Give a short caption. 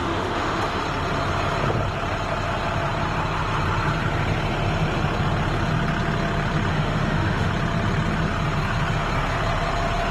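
International 4300 truck's MaxxForce DT diesel engine idling steadily.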